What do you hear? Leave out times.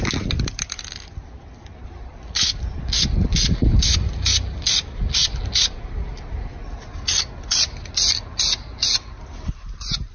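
Aerosol can of high-temperature red spray paint being worked over a brake caliper.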